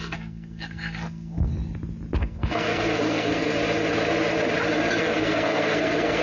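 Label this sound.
fan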